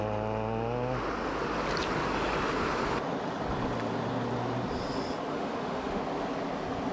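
Mountain stream rushing steadily. Just after the start a man gives a short low hum lasting about a second, and a fainter one follows near the middle.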